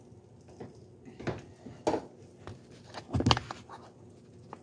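Light kitchen clatter: a few scattered knocks and clinks of a spoon and cookware around a saucepan of grits on a gas stove, the loudest about three and a half seconds in.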